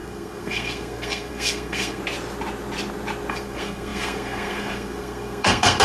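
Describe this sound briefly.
A utensil knocking and scraping against a mixing bowl as cornbread batter is worked out of it into a pan. There are single sharp knocks, lighter clicks.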